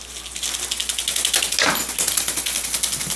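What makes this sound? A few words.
kitten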